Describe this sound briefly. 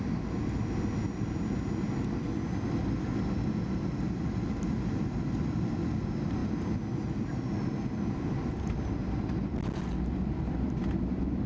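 Cabin noise inside a Boeing 737-800 on final approach: its CFM56-7B turbofans and the airflow make a steady low rumble, with faint thin whines above it.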